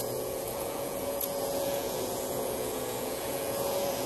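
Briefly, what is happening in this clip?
Dyson DC14 upright vacuum cleaner running steadily over concrete, a steady motor whine over the rush of air, picking up fine dirt and fluff.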